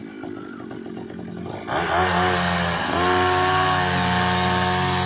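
Zomax ZNG 4303 two-stroke petrol chainsaw revving up suddenly about one and a half seconds in, dipping briefly, then running steadily at full throttle.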